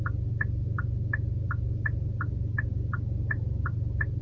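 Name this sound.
turn signal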